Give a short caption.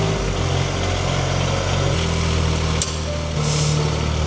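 Engine of a Polaris side-by-side utility vehicle running steadily at low speed while it tows a helicopter.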